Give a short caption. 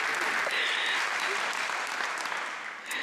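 Studio audience applauding.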